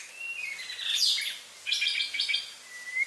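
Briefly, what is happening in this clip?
Many birds chirping and calling over one another, a steady stream of short notes that rise and fall quickly in pitch.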